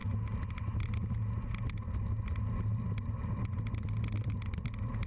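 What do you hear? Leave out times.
Steady loud rumble of wind buffeting the microphone, mixed with tyre noise from a road bike riding fast on a gravel road, with scattered small knocks from the rough surface.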